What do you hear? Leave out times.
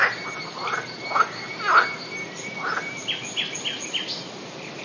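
Swamp wildlife ambience: frogs and birds calling, many short calls coming irregularly.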